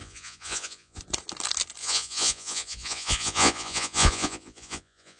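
Foil wrapper of a Panini Mosaic football card pack being torn open and crinkled by hand. The dense crackling rustle stops about a second before the end.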